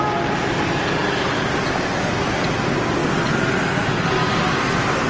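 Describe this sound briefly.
Steady street traffic noise from passing vehicles.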